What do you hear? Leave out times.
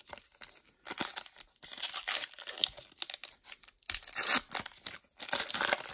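Crinkling and tearing of a foil trading-card pack wrapper together with trading cards handled by hand.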